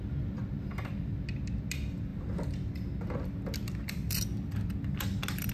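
Hand ratchet clicking and metal tools clinking while rocker arm bolts are loosened on a V8 cylinder head, as scattered sharp clicks that grow busier in the second half. A steady low hum runs underneath.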